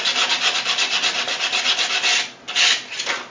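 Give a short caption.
220-grit sandpaper rubbed by hand along the edge of a wooden cradled panel, smoothing a rough edge.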